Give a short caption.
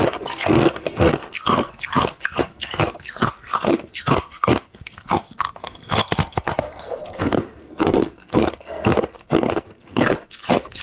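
Hard clear ice being bitten and chewed, close to a clip-on microphone: a dense, loud run of sharp crunches and crackles as the chunks crack between the teeth.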